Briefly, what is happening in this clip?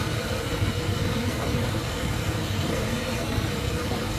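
Pump motor running steadily with a mechanical hum while pressure builds in the pipework.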